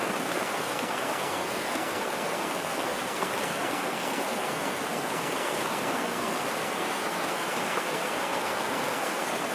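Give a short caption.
Shallow creek rushing steadily over a gravel and stone bed.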